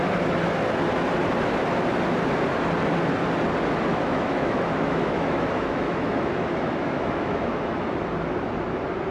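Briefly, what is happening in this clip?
Seoul Subway Line 2 train pulling out of the station.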